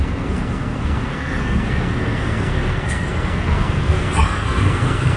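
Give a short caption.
Street traffic.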